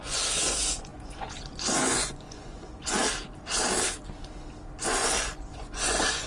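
Tomato spaghetti being slurped off chopsticks, six slurps about a second apart.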